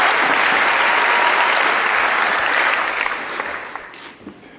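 Large theatre audience applauding, the clapping steady at first and then dying away about four seconds in.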